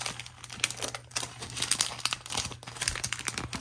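Clear plastic bag crinkling and rustling as it is handled and crumpled, a dense run of irregular short crackles.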